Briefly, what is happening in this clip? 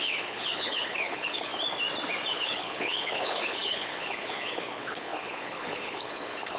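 Songbirds singing: a chorus of many short, quick chirps and warbles.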